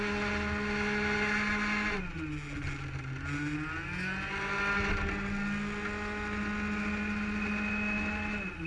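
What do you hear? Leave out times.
Racing 50cc two-stroke scooter engine with a Malossi kit, heard from onboard, held high in the revs.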